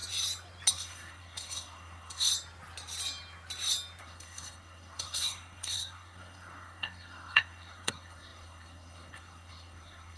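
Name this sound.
frying egg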